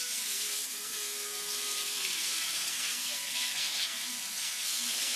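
Garden hose spray nozzle showering water onto a flower planter: a steady hiss of spray, which drops away near the end.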